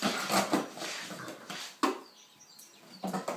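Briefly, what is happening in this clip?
A dog shaking and dragging an empty cardboard beer box across a tiled floor: a run of irregular scrapes and knocks.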